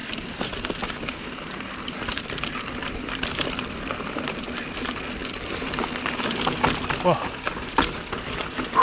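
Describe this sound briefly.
Mountain bike rolling down dirt singletrack: tyres running over dirt and roots, with frequent knocks and rattles from the bike over rough ground.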